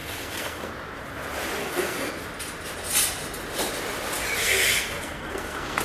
S+U Wittenau - Eingang, Obststand / entry area, fruits stand
18.03.2009 19:15 fruit stand, closing time, pack and clean up